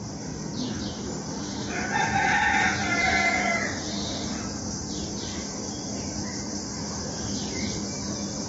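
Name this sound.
rooster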